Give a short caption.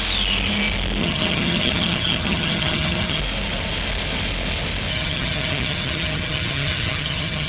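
Union Pacific freight train led by two EMD SD70M diesel locomotives.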